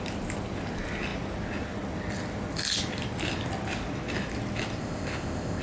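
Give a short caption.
A hand mixing rice and curry on a stainless steel plate, with many short, sharp clicks and taps of fingers against the metal scattered irregularly.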